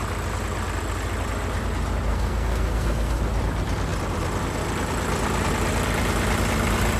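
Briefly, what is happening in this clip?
Diesel engine of a Cat CB24B tandem roller idling steadily.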